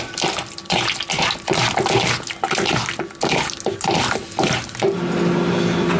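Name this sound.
marinating meat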